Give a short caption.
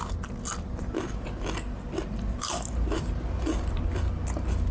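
A person chewing and crunching a meal of boiled field snails and spicy green-bean salad with fresh vegetables, with many short sharp clicks and smacks throughout.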